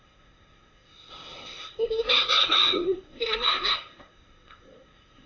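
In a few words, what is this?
laughter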